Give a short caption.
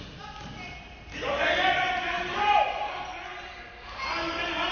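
Basketball dribbling and bouncing on a gym floor during a youth game, mixed with shouting voices, all echoing in the large hall.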